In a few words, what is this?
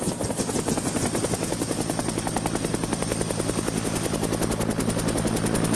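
helicopter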